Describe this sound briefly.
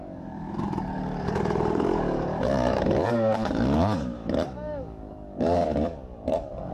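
Several enduro dirt-bike engines revving and riding past, their pitch climbing and falling as the throttles open and close. The bikes overlap, and the sound surges louder several times as one comes close.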